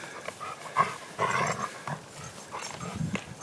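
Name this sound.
dog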